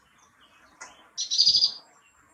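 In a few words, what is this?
great tit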